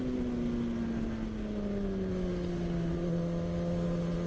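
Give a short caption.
Suzuki GSX-R 1000's inline-four engine under way, heard from on the bike.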